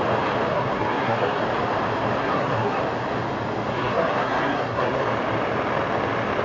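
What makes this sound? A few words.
torch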